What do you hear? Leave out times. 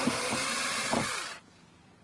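Power drill-driver backing out a Phillips screw under a car's rear bumper.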